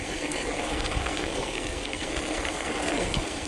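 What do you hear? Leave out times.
Mountain bike rolling downhill on a loose gravel dirt track: a steady crunch and hiss of knobby tyres on the stones, with scattered small clicks and rattles from the bike.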